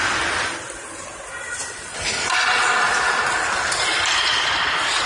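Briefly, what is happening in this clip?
Ice hockey skates scraping on rink ice and sticks clattering.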